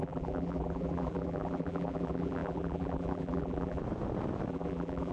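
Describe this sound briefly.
Wind buffeting a camera mounted on the roof of a car at highway speed: a loud, steady, low rumble with no engine note.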